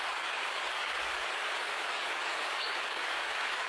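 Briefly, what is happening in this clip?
Waterfall pouring into a pool: a steady, even rush of falling water.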